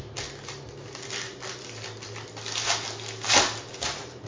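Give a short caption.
Foil trading-card pack wrappers crinkling and tearing as packs are ripped open by hand, in irregular sharp crackles, with cards being handled.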